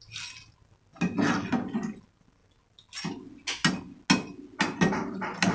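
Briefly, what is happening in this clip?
A metal strainer scooping fried lumpia-wrapper strips out of a wok of hot oil.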